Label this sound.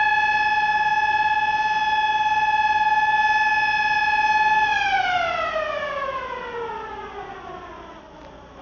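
siren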